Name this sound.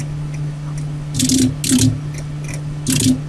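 computer clicks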